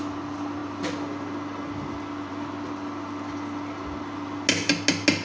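Steady hum of an induction cooktop's fan and coil running under a pan of simmering dal, with a quick run of four or five sharp clicks near the end.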